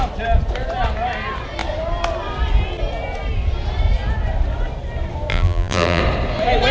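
A fastpitch softball bat striking a pitched softball: one sharp crack about five and a half seconds in. Players and spectators call out from the field before it and shout louder right after it.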